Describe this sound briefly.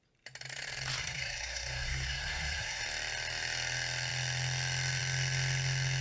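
Hot-air Stirling engine being spun up by a small belt-driven DC motor used as an electric starter.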